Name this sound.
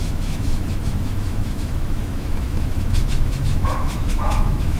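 paintbrush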